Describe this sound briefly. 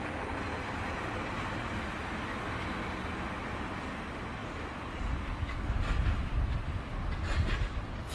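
Class 67 diesel-electric locomotive hauling passenger coaches over curved pointwork.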